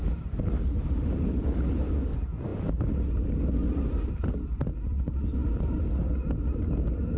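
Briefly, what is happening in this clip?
Heavy wind rumble on a handlebar-mounted GoPro Hero 6's microphone as a mountain bike rides fast down a dirt trail. A few sharp knocks sound through it as the bike jolts over bumps.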